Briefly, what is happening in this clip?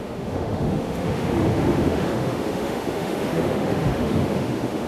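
Ocean surf.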